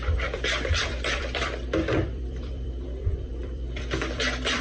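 A utensil clicking and scraping against a mixing bowl as waffle batter is stirred. The taps come quickly and irregularly, about three a second, with a pause in the middle.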